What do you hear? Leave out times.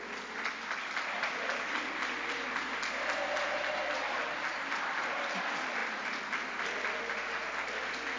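A large audience applauding in a hall.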